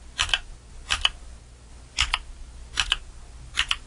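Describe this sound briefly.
A few clicks as a USB-C cable is plugged into a mechanical keyboard.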